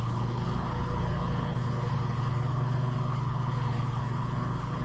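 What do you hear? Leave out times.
Scag V-Ride 2 stand-on mower's engine running steadily while mowing grass, its pitch shifting slightly with load.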